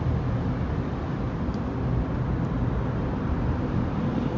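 Steady low rumble of traffic and running car engines around a busy parking area, with no single event standing out.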